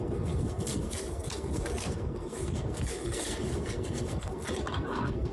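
Paper banknotes being handled and slid into a clear plastic binder pocket: light rustling and crinkling with scattered small ticks.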